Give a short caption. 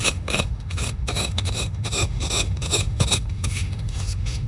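A hand tool scraping coarse, gritty soil in quick, repeated scratches as it digs around a buried stone.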